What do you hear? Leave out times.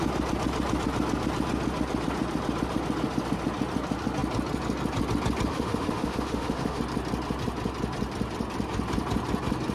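Engine driving a cart-mounted sugarcane juice crusher, running steadily with an even, pulsing beat.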